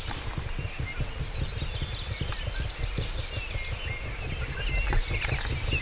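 Wind buffeting the microphone in an uneven low rumble, with faint songbirds chirping and trilling.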